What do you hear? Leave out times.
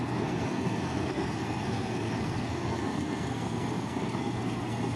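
Elevator-type maize thresher running steadily: a loud, continuous mechanical din with an engine hum underneath, holding the same level throughout.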